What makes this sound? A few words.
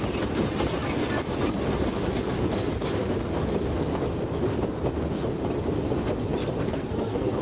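train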